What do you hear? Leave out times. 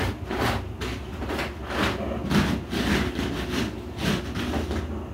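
Bare feet stepping onto and off an inflatable balance disc and a rubber floor: irregular soft thumps and scuffs, with a few heavier landings.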